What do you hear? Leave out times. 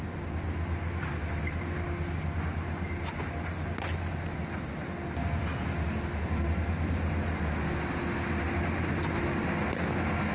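Pitched baseballs smacking into a catcher's mitt.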